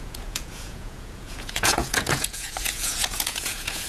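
Paper pages of a Lego instruction booklet being turned and handled: a few light clicks, then a quick run of crisp paper rustles and flaps starting about two seconds in.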